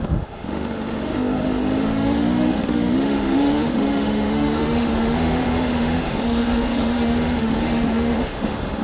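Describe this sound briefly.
Two-stroke dirt bike engine running under varying throttle over rough ground.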